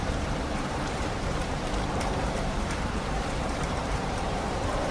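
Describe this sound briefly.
Steady rain falling, with scattered drop ticks over an even hiss and a steady low rumble underneath.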